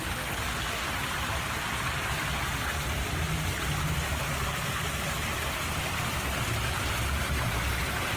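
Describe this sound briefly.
Garden fountain splashing steadily into its pool.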